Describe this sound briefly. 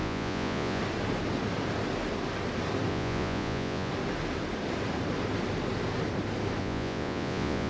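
Steady rushing and churning of water in a harbour ferry's wake, with a low steady drone of the ferry's engines underneath.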